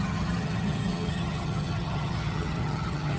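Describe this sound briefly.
Steady low mechanical hum of a running motor or engine, even throughout.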